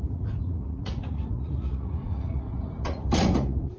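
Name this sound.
door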